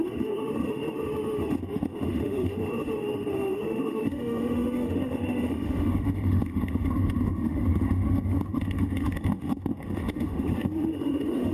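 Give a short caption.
Off-road bike's motor running as it is ridden fast over a rough bush single-track, its pitch wavering up and down with the throttle, over frequent knocks and rattles from the bumps.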